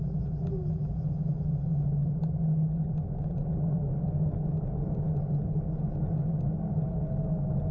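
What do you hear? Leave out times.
Steady rumble of a vehicle moving along a road, heard from on board.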